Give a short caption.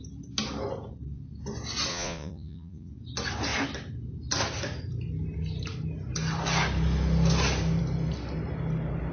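Coconut milk poured into a hot wok of frying chicken and potatoes.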